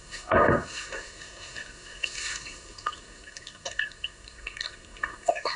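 A single knock about half a second in as a metal paint-product can is set down on the workbench, followed by faint scattered small clicks and ticks while 2K clear coat and hardener are handled in a plastic mixing cup.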